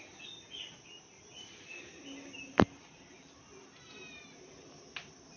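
A spoon working mango pulp into a small stainless-steel bowl: one sharp knock about two and a half seconds in and a lighter tap near the end, over faint high chirps in the background.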